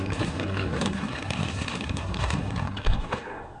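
Warehouse-store ambience: indistinct background voices over a steady low hum, with a sharp click a little over three seconds in.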